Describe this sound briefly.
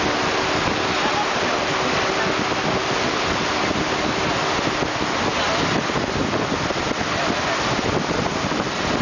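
Steady rushing noise of a motorised river longboat under way in heavy rain: water washing and spraying along the hull, with wind on the microphone.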